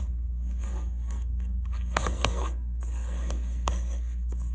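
Needle and embroidery thread drawn through fabric: short scratchy rasps and light clicks, a couple of sharper ones about two seconds in. A steady low electrical hum runs underneath.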